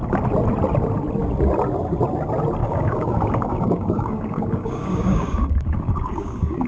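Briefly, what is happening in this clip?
Muffled underwater noise with gurgling and bubbling from divers' exhaled scuba bubbles and water moving around the camera, steady and low throughout.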